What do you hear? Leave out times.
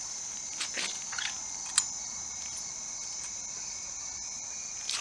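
Steady, high-pitched chorus of night insects such as crickets.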